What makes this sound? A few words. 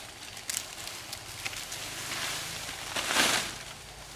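leaves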